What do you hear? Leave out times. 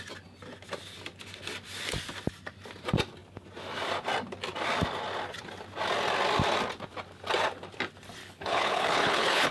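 A cardboard figure box and its packaging being opened and handled by hand: an irregular run of scraping, rubbing and rustling, with sharp clicks and knocks between, as the inner cardboard tray slides out and plastic-wrapped figure parts are unpacked.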